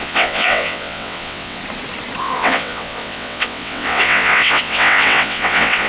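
Sharp knocks and clicks as a mountain bike is lifted and handled, then gravel crunching about four seconds in as it moves along a stony dirt trail, with more clicks over it.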